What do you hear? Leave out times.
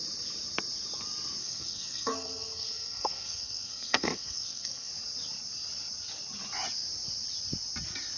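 Insects chirring steadily in a high, unbroken drone.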